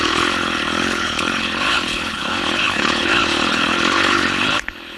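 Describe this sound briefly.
Dirt bike engine under way on a rough trail, revving up and easing off with the throttle, with the revs chopped sharply several times. Knocks and clatter from the bike over the ground come through at those moments.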